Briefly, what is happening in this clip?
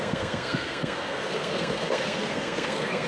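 Steady drone of road traffic with wind and riding noise, heard from a bicycle on a cycle path.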